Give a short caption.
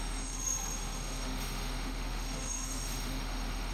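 Diesel engine of a 2004 Peterbilt 320 front-loading garbage truck running and working the hydraulic lift arms as a container is emptied and lowered.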